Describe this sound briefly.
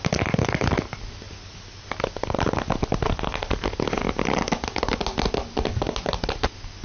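Close-miked scratching and plucking of a hairbrush's plastic bristles, with fingertips run over the bristles and the brush rubbed on a foam microphone windscreen. It comes as dense bursts of fast crackly scratches.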